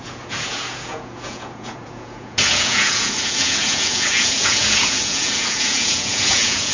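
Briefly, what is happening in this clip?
Kitchen tap running into a stainless steel sink while a cloth is rinsed under the stream.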